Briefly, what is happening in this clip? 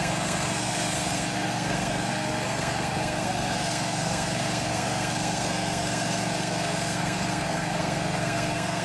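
High-pressure drain jetter running steadily, its engine-driven pump holding an even note, with the nozzle's water jet spraying and flushing sludge out through a pipe.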